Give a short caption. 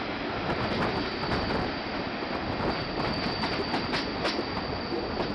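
Steam-hauled passenger train running, heard from a carriage window: the carriage wheels clatter over rail joints.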